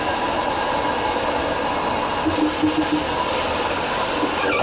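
Water running from a bathtub faucet, a steady rush that is shut off just before the end.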